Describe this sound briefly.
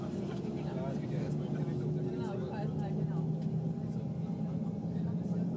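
Cabin noise of an Airbus A320-232 taxiing slowly: a steady hum from its IAE V2500 engines and air system.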